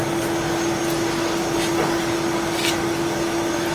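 Steady background hum with one constant low tone, over which a silicone pastry brush dabbing egg wash onto soft dough gives a few faint, soft touches.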